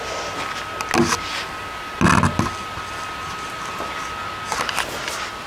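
Handling noise: a sharp click about a second in, then a louder short cluster of clicks and rustling about a second later, with a few faint clicks near the end, over a faint steady high hum.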